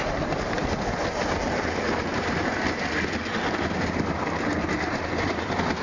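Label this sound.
steam train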